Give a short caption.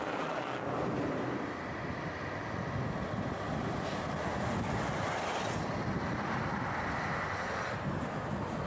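A convoy of lorries passing below, with steady engine and tyre noise. Truck air horns sound several times.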